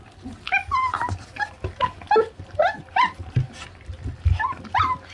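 Twenty-four-day-old puppies squeaking and grunting in short, high whines as they tear at raw meat on the bone, with sharp clicks of chewing and bone crunching in between.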